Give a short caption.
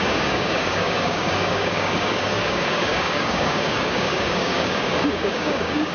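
Three DJI drones, a Mavic Pro, a Phantom 4 Pro and an Inspire 2, hovering together, their propellers making a loud, steady buzz.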